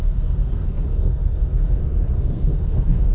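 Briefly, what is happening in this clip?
Land Rover Discovery Sport driving over a rough dirt track, heard from inside the cabin.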